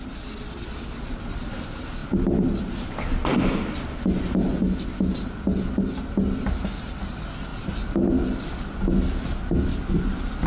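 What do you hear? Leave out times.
Whiteboard marker rubbing across a whiteboard in short, irregular strokes as words are written, over a steady low hum.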